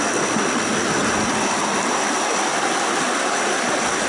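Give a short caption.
Steady rush of running water, even throughout.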